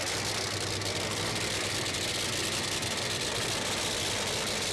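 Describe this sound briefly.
Supercharged top fuel V8 burning nitromethane, running hard through a burnout while its tyres spin in heavy smoke.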